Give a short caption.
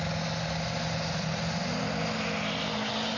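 Diesel pickup truck engine held at high revs on the drag-strip start line, building boost against the brakes while belching black smoke.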